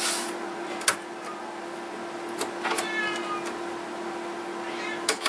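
A cat meowing once in the background about two and a half seconds in, among several sharp clicks from the cassette recorder's keys being pressed, over a steady hum.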